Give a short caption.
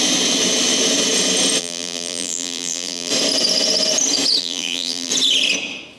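Handheld power drill boring a quarter-inch hole at an angle through a wooden flange via a clamped guide jig, running steadily.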